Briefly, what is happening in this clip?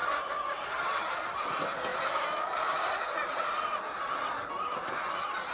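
A large flock of laying hens clucking and calling all at once, a steady chorus of many overlapping voices.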